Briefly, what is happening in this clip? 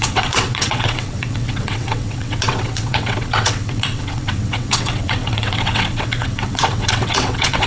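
Typing on a computer keyboard: irregular key clicks in quick runs, over a faint steady low hum.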